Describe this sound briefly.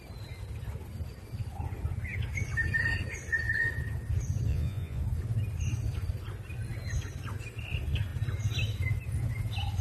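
Birds chirping with many short high calls, including a repeated two-note call.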